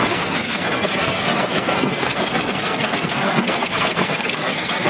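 Heavy rain pouring down during a severe thunderstorm, a dense steady hiss of falling water and spatter on pavement and rooftops.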